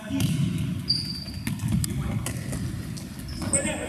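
Futsal play in an echoing sports hall: thuds of the ball being kicked and bounced on the floor, a couple of short high shoe squeaks, and players' voices calling.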